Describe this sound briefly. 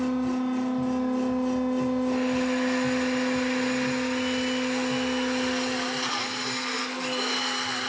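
Cylinder head surfacing machine running, its motor humming steadily while the cutter passes over the deck of a Chrysler 440's cast-iron cylinder head, machining down a warped surface until it is flat.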